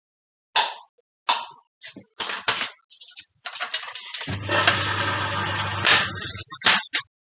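Hotpoint front-loading washing machine as its wash cycle begins: a string of sharp mechanical clicks, then about halfway through a steady mains hum with a rush of noise for about two seconds. It is cut off by a loud click, followed by one more.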